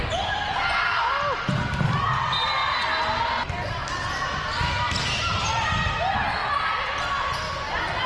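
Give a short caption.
Indoor volleyball rally: the ball struck and landing again and again, sneakers squeaking on the hardwood floor, and players and spectators calling out throughout, all echoing in the gym.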